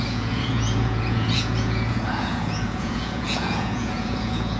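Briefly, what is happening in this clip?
Small birds chirping in short, scattered calls, over a steady low hum.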